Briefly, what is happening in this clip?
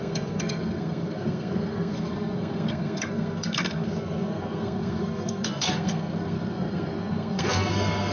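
Electric motor of a lapidary grinding machine running steadily with a few light clicks.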